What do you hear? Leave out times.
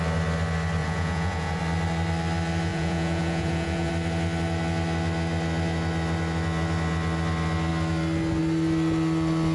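Honda fuel-injected scooter engine held steadily at high revs, about 9,700 rpm, during an engine-oil test.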